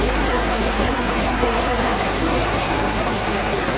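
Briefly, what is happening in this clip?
Mountain creek rushing over rocks and small cascades: a steady, even rush of water.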